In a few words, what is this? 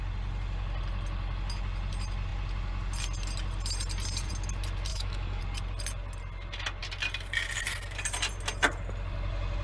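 chain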